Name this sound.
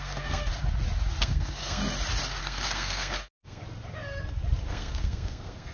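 chicken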